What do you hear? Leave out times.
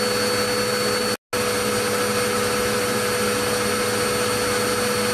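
Vacuum cleaner running continuously: a loud, even whoosh with a steady motor whine.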